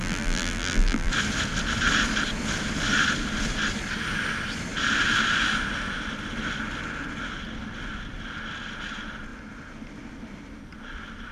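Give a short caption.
Skis running down a groomed run: the hiss and scrape of the edges on packed snow, swelling and easing with each turn, over wind rumbling on the microphone.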